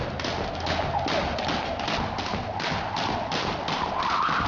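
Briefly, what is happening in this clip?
Jump ropes slapping a wooden gym floor in fast, steady skipping, with feet landing in time.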